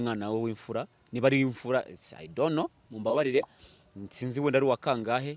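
Crickets chirring in a steady, unbroken high-pitched drone beneath a man's talking.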